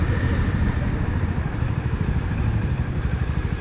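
Motorcycle engine running steadily during a ride, a fast even low pulsing of its firing.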